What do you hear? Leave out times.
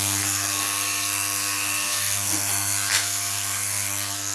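Corded electric hair clippers buzzing steadily while cutting short hair, with brief louder moments as the blades pass through it.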